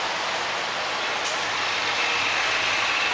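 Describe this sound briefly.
A truck engine idling with a steady low hum under continuous street noise.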